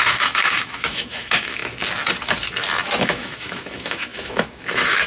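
A white paper envelope being handled and opened by hand: paper rustling and crinkling in short bursts, with one sharp tick about one and a half seconds in.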